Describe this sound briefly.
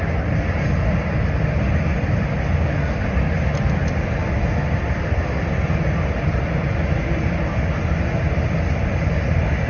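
Steady low rumble of heavy diesel trucks idling.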